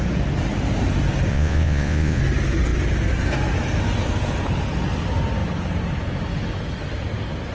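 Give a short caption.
City street traffic: a steady hum of passing vehicles.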